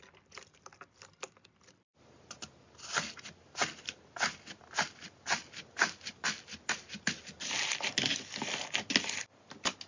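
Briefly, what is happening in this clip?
Hands squeezing and pressing slime, making a fast run of small wet clicks and crackles.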